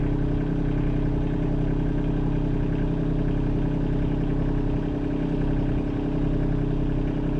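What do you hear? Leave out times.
Kubota LX compact tractor's three-cylinder diesel engine idling steadily right after being started.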